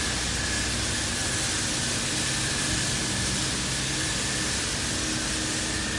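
Steady hiss of a Washworld Profile MAX in-bay automatic car wash spraying cleaning solution and water onto a car, with a steady high-pitched whine running under it.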